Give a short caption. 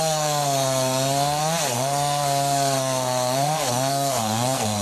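New West 628 two-stroke chainsaw cutting through sengon wood at full throttle.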